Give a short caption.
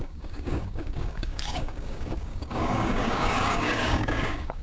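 Freezer frost being scraped by hand from the walls of a chest freezer and crunched between the teeth: a constant crisp crackling and crunching.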